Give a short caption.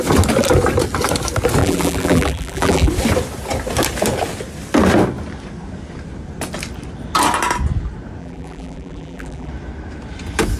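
Plastic wheeled garbage and recycling bins being handled: lids knocking open and shut and the contents rummaged through. A string of sharp knocks and thuds.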